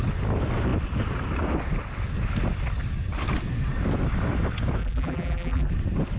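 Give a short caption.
Wind buffeting the microphone of a helmet camera on a downhill mountain bike ridden fast over loose, dusty dirt, with frequent knocks and clatters from the bike over bumps and rocks.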